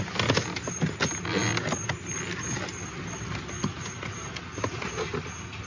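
Hands groping under a car's lower dashboard panel: rustling and scattered clicks and knocks against plastic trim, over a steady low rumble. A faint high-pitched beep repeats about three times a second throughout.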